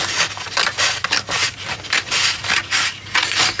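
Scissors cutting through a printed paper sheet: an irregular run of short snips as the blades work along the sheet.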